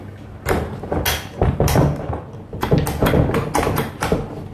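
Several irregular sharp clicks and knocks as a drill bit is pushed into the SDS-plus tool holder of a Parkside PBH 1500 F6 hammer drill and handled against its locking sleeve.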